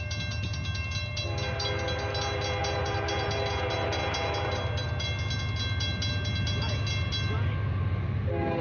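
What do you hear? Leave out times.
Railroad crossing bell ringing rapidly as the gates come down, while the low rumble of an approaching freight train builds.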